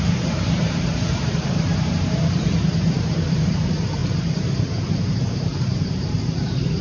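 Steady low engine hum of a motor vehicle running, with an even background hiss and a faint constant high-pitched drone.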